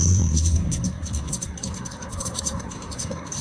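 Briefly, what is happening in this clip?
Hummingbird wings humming as a bird hovers at a hand-held feeder, with a high buzzing note that comes and goes and many quick high chips.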